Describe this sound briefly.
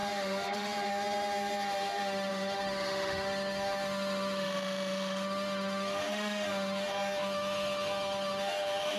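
Two-stroke chainsaw cutting into the trunk of a standing poplar to fell it, its engine held at a steady high speed under load.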